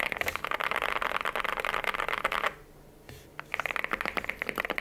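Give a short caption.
Fast, continuous typing on a Zoom 75 mechanical keyboard with WS Morandi linear switches and PBT keycaps.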